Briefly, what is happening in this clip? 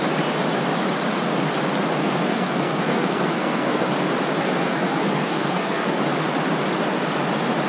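Truckee River water rushing over boulders in shallow rapids: a steady, even whitewater rush that holds at one level throughout.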